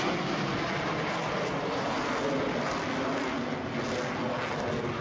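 Harrier jump jet's Rolls-Royce Pegasus turbofan passing overhead, a loud, steady jet noise.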